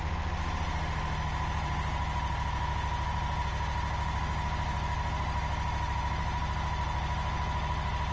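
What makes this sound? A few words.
lawn mower engine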